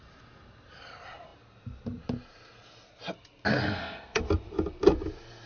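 Several knocks and short clattering handling sounds as soldering tools are moved and set down, the loudest about four and a half seconds in, over a faint steady hum.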